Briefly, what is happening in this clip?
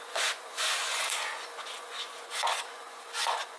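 Chef's knife cutting vegetables on a cutting board: a few separate cuts through potato.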